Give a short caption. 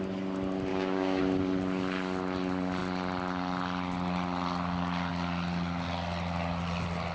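Light propeller airplane taking off and climbing away.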